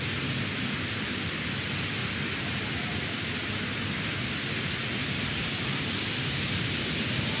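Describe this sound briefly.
Steady rush of water sheeting down a tall man-made water wall, an even hiss with no breaks.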